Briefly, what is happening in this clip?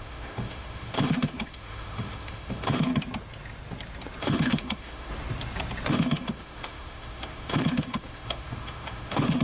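A model airplane engine being hand-flipped by its propeller to start it.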